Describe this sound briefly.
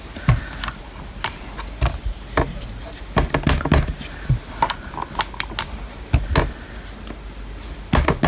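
Scattered light clicks and taps of stamping tools (clear stamps, an acrylic block and an ink pad) handled on a card-making platform while stamping.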